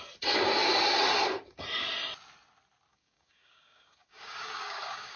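A person blowing into a latex balloon by mouth: long, noisy breaths forced into the balloon, the first the loudest, with a quiet gap of about a second and a half before the last one.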